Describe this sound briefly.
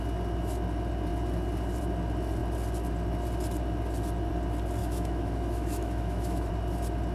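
Steady machine hum with a few constant whining tones, unchanging throughout.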